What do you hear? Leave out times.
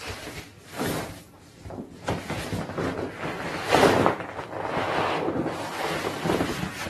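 Inflated vinyl paddling pool being handled and turned.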